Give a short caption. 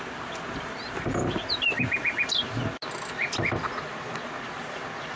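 Common nightingale singing: short, varied phrases of rapid repeated notes, whistles and rising slurs, separated by pauses.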